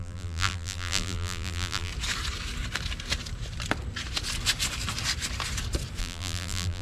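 Dried mud being picked and scraped off an ATV's front brake caliper: an irregular run of scratches and small clicks over a steady low hum.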